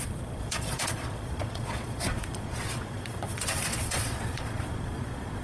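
Scattered sharp clicks and light rattles of multimeter test leads and alligator clips being handled and clamped onto a car battery's terminal; the loudest two clicks come about half a second in.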